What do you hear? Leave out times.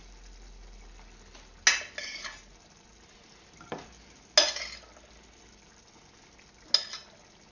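A metal fork clinking and scraping against a stainless steel saucepan as pinto beans are scooped out into the chili pot.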